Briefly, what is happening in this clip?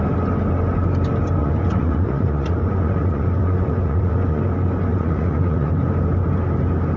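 Car driving steadily, heard from inside the cabin: a constant low engine and road drone with a faint steady whine above it.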